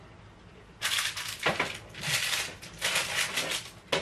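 A sheet pan of oven bacon being slid off the oven's bottom rack with gloved hands: about four short bursts of scraping and crinkling, starting about a second in.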